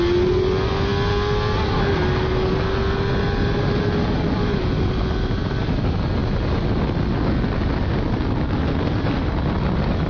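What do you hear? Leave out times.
Suzuki GSX-R 1000 K6 four-cylinder sport bike engine at speed on track.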